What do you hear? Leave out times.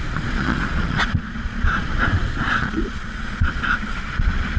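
Kiteboard planing over choppy water.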